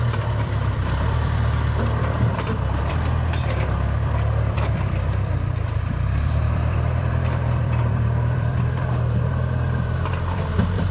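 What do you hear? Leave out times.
Case Super K backhoe loader's diesel engine running steadily under working load.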